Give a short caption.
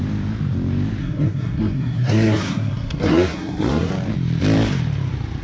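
Dirt bike engines revving up and down as riders go round a motocross track.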